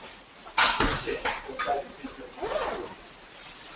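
Indistinct voices talking in a room, with a sudden loud sound just under a second in.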